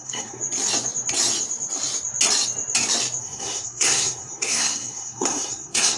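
Steel spoon scraping and stirring dry semolina, moong dal and raw peanuts around an aluminium kadai with no oil, in regular strokes about twice a second: the semolina being dry-roasted.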